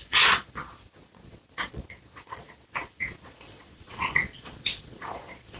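Close-miked bite into a soft hot dog bun, two loud tearing bites right at the start, followed by quiet wet chewing with small clicks and smacks of the mouth.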